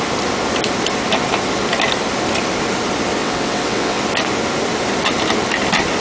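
Light metallic clicks of a Bogota rake and tension wrench working the pins of an old brass Bird rim cylinder, scattered through, with a louder click about five and a half seconds in and a quick run of clicks near the end. A faint steady hiss lies underneath.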